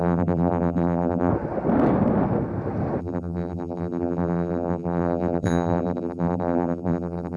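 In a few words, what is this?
e-scooter ride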